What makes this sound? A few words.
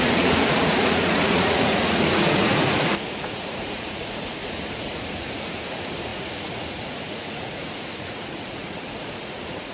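river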